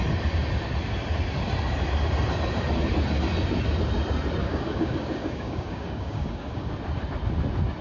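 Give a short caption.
Freight train tank cars rolling past close by, their steel wheels giving a steady rumble on the rails.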